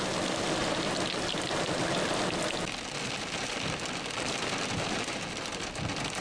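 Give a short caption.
Heavy rain pouring steadily, a dense hiss of falling water.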